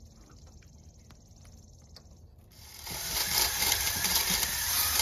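A cylinder hone starts spinning in the bore about two and a half seconds in, scraping rust off the pitted cylinder wall of a 289 Windsor small-block Ford with a loud, steady hiss.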